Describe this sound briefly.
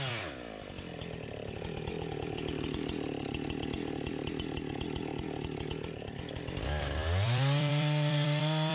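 Husqvarna two-stroke chainsaw cutting logs into rounds. It is held at full throttle through several cuts, its pitch sagging and falling when the throttle is let off between cuts and climbing back as it is opened again.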